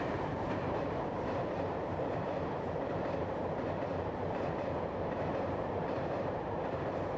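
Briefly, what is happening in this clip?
JR Freight M250 Super Rail Cargo electric multiple-unit freight train passing through the station, a loud, steady rumble of wheels on rail that holds for the whole train.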